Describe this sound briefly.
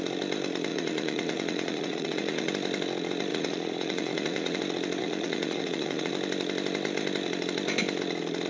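Husqvarna 550 XP Mark II two-stroke chainsaw idling steadily after a cut.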